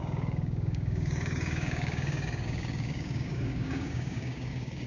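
An engine running close by, growing louder over the first couple of seconds and then holding steady.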